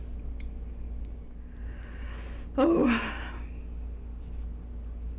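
A woman draws an audible breath and lets out a short voiced sigh falling in pitch, about two and a half seconds in. A faint click of cutlery follows near the end.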